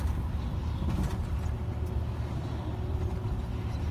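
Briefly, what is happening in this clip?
Steady low road and engine rumble of a vehicle driving along a highway.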